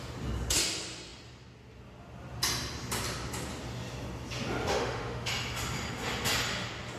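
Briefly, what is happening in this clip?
Plate-loaded leg press in use.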